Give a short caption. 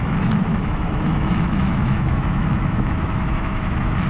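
Gusty wind buffeting the microphone.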